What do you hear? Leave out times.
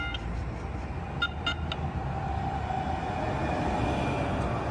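Valley Metro light rail train arriving.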